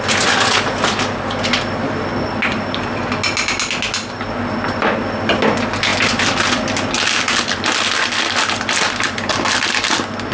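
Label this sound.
seasoning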